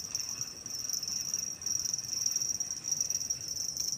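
Insects trilling in a steady, high-pitched chorus.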